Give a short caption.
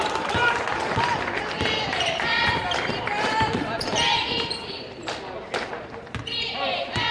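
Basketball being dribbled and bounced on a hardwood gym floor during play, with the scattered shouts and calls of players, coaches and spectators throughout.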